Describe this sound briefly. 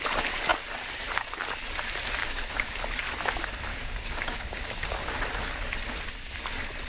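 Scott Spark RC 900 WC cross-country mountain bike coasting downhill on a rocky dirt trail: tyres crunching and crackling over loose gravel, with the bike rattling over bumps and a steady low wind rumble on the microphone.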